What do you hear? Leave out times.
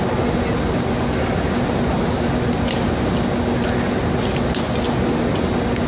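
Indoor arena background.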